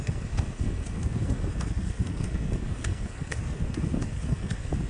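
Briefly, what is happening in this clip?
A loud, steady low rumble like an engine drone, with many scattered sharp crackles over it.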